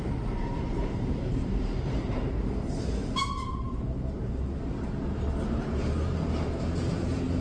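Vintage IRT Lo-V subway train pulling out of the station and rolling past the platform: a steady, loud low rumble of wheels and motors, with a brief high squeal about three seconds in.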